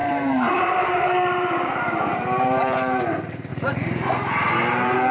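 A cow mooing loudly in three long, drawn-out calls while it is pushed up onto a truck bed against its will. There is one sharp knock about four seconds in.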